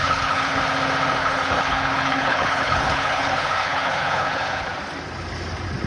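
Boat travel lift's engine running steadily with a constant whine. It gets quieter about five seconds in.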